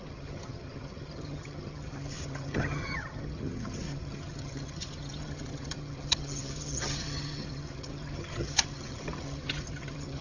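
Electric trolling motor on a bass boat humming steadily at low speed, with a few sharp clicks and knocks scattered through it.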